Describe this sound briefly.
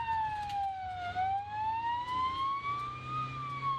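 Hungarian ambulance sirens heard from inside a following ambulance.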